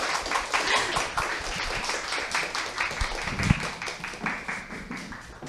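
Audience applauding, many hands clapping at once. The applause slowly dies down, then cuts off suddenly near the end.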